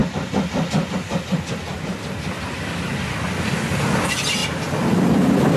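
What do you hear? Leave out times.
Steam locomotive approaching with a passenger train, its exhaust beats coming in a steady quick rhythm.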